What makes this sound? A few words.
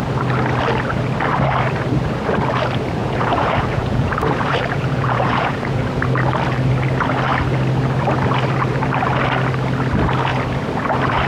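kayak paddling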